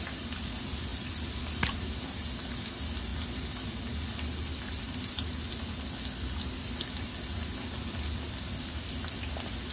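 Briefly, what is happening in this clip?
Chopped onion, garlic, tomato and bell pepper sizzling steadily in hot oil in a frying pan.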